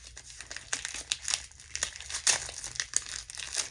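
Crinkling and rustling of a small wrapper or packet handled in gloved hands, in quick irregular crackles with a little tearing, as a syringe is unwrapped.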